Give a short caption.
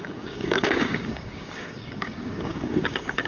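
Pressure cooker tipped over and its charred, burning matchboxes spilling onto the ground.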